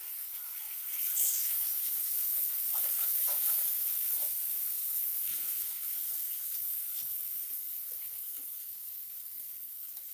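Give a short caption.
Tomato-onion masala paste sizzling in hot oil in a non-stick pan as it is stirred, cooking toward the stage where the oil separates.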